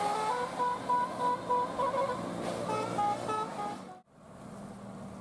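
A bus's basuri telolet horn playing a quick tune of short stepped notes over the bus's engine, cut off suddenly a little past four seconds in. After that, a quieter steady bus engine and road noise.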